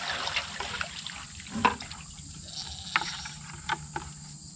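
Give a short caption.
Water poured from a plastic bucket into a galvanized steel stock tank, splashing into the tank.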